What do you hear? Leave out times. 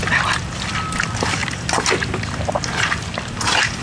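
Wet squelching and smacking as a bare hand kneads and tosses boiled pig stomach and intestines with chili paste in a metal wok, in irregular short slaps.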